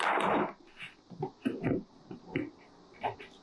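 Metal bar clamps being loosened and pulled off a glued wooden rail: a loud scraping rattle near the start, then several separate clacks and clicks as the clamps are handled and set down on the bench.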